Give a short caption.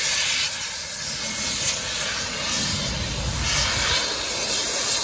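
Steam locomotive hissing loudly as it releases steam.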